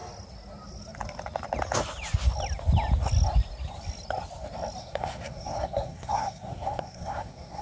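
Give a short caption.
Dogs growling and snarling on and off as they play-fight.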